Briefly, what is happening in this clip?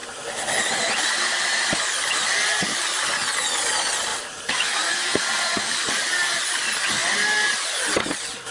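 Scattered light clicks and taps of tools on metal as an aluminium heatsink is handled and marked out.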